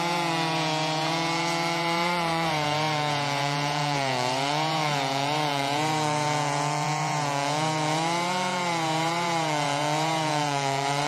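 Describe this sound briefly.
Two-stroke chainsaw running at high revs, likely cutting wood.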